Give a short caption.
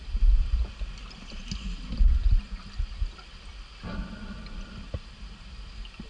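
Underwater sound of a diver's breathing.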